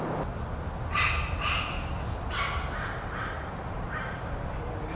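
A crow cawing several times, the first two caws a little over a second in being the loudest, the rest following more faintly over the next few seconds.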